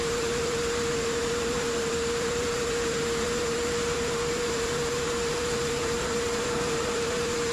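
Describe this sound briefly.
Pressure blast cabinet nozzle blasting aluminum oxide at about 85 PSI: a steady, unbroken hiss of air and grit, with a steady tone running under it.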